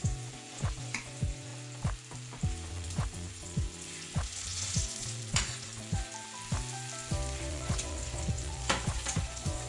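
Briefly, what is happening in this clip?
Flour-dredged chicken breasts frying in butter in a stainless steel pan, a steady sizzle.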